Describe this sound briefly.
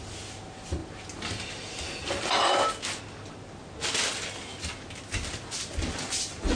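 Irregular knocks, clicks and clatters of objects being handled at a kitchen counter.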